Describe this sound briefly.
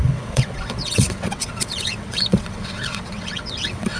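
Pen scratching on paper in short strokes as lines are drawn.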